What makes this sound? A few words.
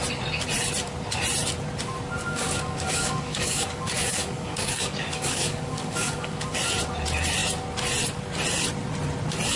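julienne peeler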